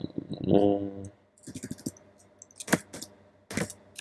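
Keystrokes on a computer keyboard: a few separate key clicks, spaced out rather than in a typing run.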